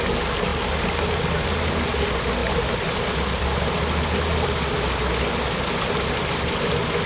Soundscapes > Urban
20251024 ParcCanBatllo Nature Water Nice Relaxing
Urban Ambience Recording in collab with EMAV Audiovisual School, Barcelona, November 2026. Using a Zoom H-1 Recorder.
Nature, Nice, Relaxing, Water